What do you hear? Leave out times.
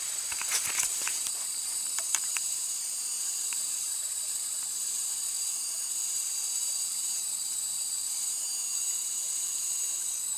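Steady high-pitched chorus of rainforest insects.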